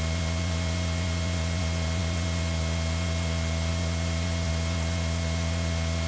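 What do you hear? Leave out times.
Steady electrical hum with a faint even hiss, unchanging throughout, with no other sound over it.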